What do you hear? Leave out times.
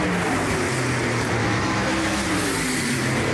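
Supermodified race cars' V8 engines running hard on the oval, their pitch rising and falling as they accelerate and pass through the turns.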